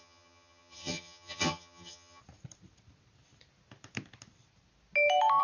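Samsung Galaxy phone's charger-connected chime: a quick run of rising notes that rings out about four and a half seconds in. Before it come faint clicks and rustles as the charging cable is handled and plugged in.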